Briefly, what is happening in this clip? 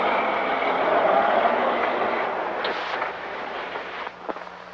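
A car door shutting sharply.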